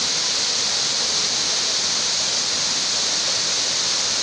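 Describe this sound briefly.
The Dzhur-Dzhur waterfall pouring off a 15-metre limestone ledge in a wide stream into a deep pool: a steady, even rush of falling water.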